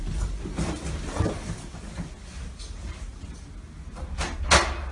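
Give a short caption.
Someone walking out of a room through a door: soft footsteps and small knocks.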